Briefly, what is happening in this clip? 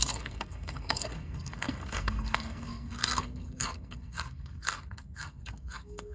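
Close-up crunching and chewing of crunchy chips.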